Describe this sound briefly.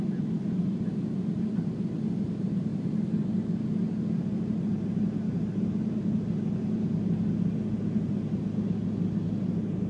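Steady cabin noise of a jet airliner in the climb after take-off: the engines' drone and rushing air, with a low steady hum.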